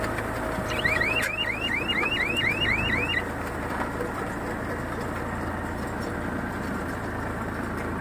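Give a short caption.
Redlands scaleless baler running steadily, its drive giving a low, even hum while the twine-wrapping guide travels along its shaft.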